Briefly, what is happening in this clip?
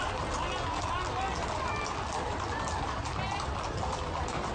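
Many horses walking on a paved street, their hooves clip-clopping in a dense, uneven patter of clicks, with a crowd chattering throughout.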